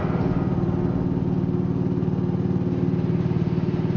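Small wooden boat's engine running steadily, with a fast, even pulse.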